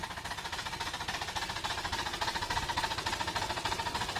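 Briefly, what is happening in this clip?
Live-steam scale steam locomotive working hard under the load of a long train, its exhaust beating in a fast, even chatter that is loudest early and fades as it draws away.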